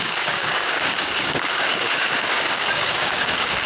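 Skis sliding over packed snow while skiing downhill, with air rushing past: a steady hiss, with a couple of faint clicks near the middle.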